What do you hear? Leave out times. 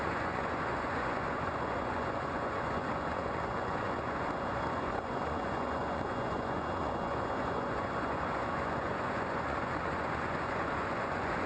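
Airflow rushing over the microphone of a camera on an RC model plane in flight, a loud, even noise together with the plane's propeller and motor.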